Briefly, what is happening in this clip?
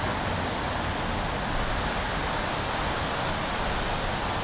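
Surf breaking and washing onto the shore, a steady rushing hiss.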